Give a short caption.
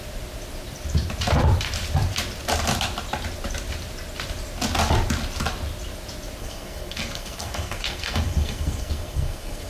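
Bengal kitten playing on a tile floor around a scratching post: light clicking and scuffling of paws and claws as it pounces and bats at a toy, in several short bursts.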